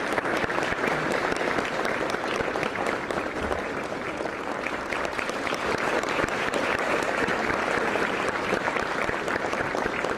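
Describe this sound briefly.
Audience applauding: many hands clapping at once.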